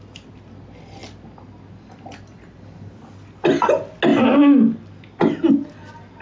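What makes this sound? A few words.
cough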